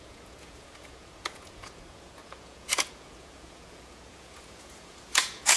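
Ruger Charger .22 LR pistol being handled and made ready: a light click, a double click about halfway through, then two louder sharp metallic clacks about a third of a second apart near the end.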